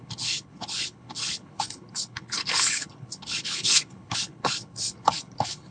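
An ink pad swiped directly across a sheet of paper in a series of short, faint rubbing strokes, about two or three a second, inking a pink frame around the page.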